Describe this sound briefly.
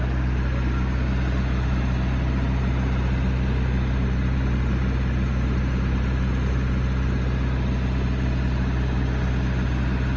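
Motorboat engine running at a steady cruising speed: a loud, even drone with a deep hum.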